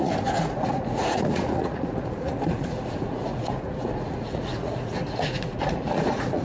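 Small cardboard box being handled and its flaps opened, with rubbing and scraping of cardboard and several sharp knocks.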